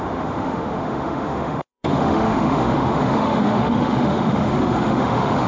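Steady street noise, then after a brief cut about one and a half seconds in, a RET Alstom Citadis low-floor tram passing, a louder steady rumble of its wheels running on the rails.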